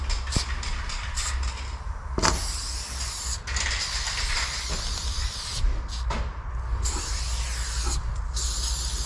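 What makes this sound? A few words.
spray can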